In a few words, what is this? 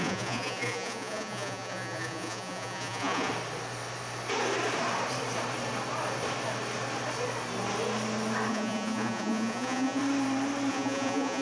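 blender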